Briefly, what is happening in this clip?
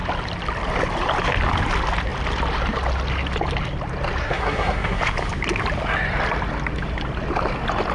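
Wind buffeting the microphone and small waves lapping against shoreline rocks, with scattered small clicks and knocks from handling a baitcasting rod and reel.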